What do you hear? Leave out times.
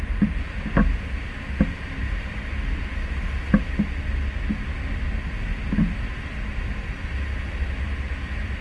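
Cruise ship under way at sea, heard from a stern balcony.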